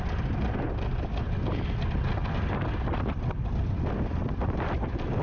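Wind buffeting the microphone with a loud, steady rumble, over light splashing of water as a gill net is hauled in over the side of the boat.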